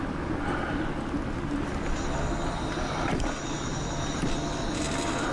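Ford F-150 pickup driving slowly, a steady low engine and tyre rumble, with two short knocks about a second apart.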